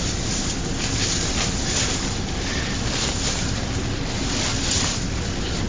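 6 mm stainless steel flat-ring mail shirt jingling and rustling in irregular short bursts of metallic clinking as it is bunched up and worked onto the arms, over a steady low background hum.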